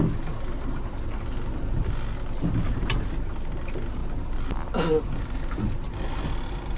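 Heavy fishing reel clicking as line is worked on a big hooked bluefin tuna, over the steady low run of the boat's engine.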